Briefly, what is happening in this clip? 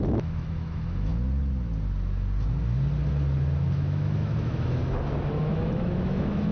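Turbocharged 1JZ inline-six engine of a Toyota Chaser under way: a short rise and fall in revs.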